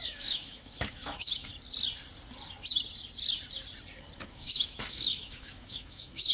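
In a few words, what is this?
bird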